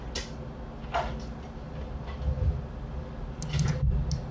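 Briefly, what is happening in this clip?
Scattered computer keyboard key presses and mouse clicks at irregular intervals.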